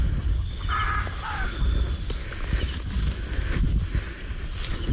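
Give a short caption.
Steady, high-pitched chorus of insects, with irregular low thumps and brushing of someone walking through vegetation, and scattered short chirps.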